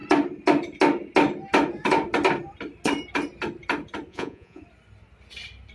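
Hammer blows on metal at the rear axle hub of a Massey Ferguson 241 tractor during brake work, struck at an even pace of about three a second, stopping about four seconds in.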